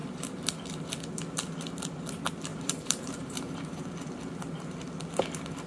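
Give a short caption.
Flemish giant rabbit chewing leafy greens.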